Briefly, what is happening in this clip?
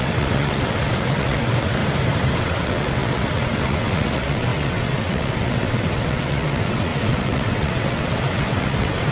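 Large waterfall in high flow after heavy rain, a steady rush of white water pouring over rock ledges.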